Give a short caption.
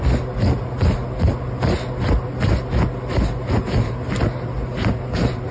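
Pomeranian puppy pawing and scratching at a bed blanket.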